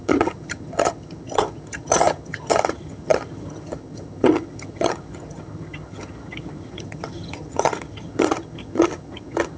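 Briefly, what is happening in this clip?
Close-miked chewing and biting of a person eating.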